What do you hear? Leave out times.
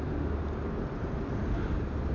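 Steady low rumble of city road traffic, with a faint engine hum in it.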